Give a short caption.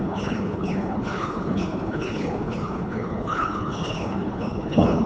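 Cockatiels mating.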